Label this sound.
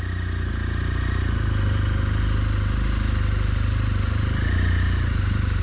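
motorcycle engine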